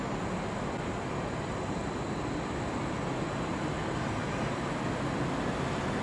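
Two-car KiHa 47 diesel railcar set pulling slowly out of the platform, its diesel engine running steadily under load as it moves off.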